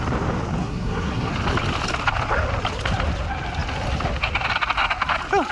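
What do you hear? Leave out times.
Mountain bike tyres rolling fast over granite slab, with the bike rattling and knocking over the rough rock and wind buffeting the microphone.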